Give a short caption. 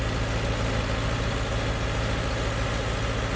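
The Ford diesel engine of a 1996 Ford 555D backhoe idling steadily.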